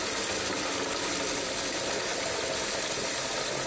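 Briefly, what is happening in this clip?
Water pouring from a jug in a steady, splashing stream, slowly getting quieter as it goes.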